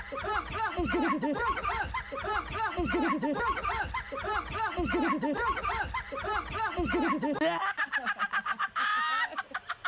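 Women laughing and shrieking with high, cackling laughter, several voices overlapping. About seven and a half seconds in it changes to a quick, regular run of short pulses.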